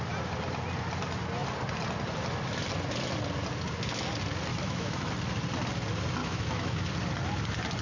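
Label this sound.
lawn mower engines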